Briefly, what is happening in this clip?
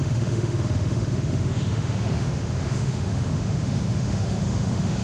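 Steady low rumble, with a few faint high chirps now and then.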